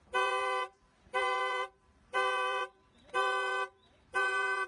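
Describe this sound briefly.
2005 Infiniti G35's horn blaring in a car-alarm pattern.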